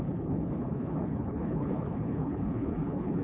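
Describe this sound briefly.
Steady cabin noise of an Airbus A321-200 airliner in flight, heard at a window seat over the wing.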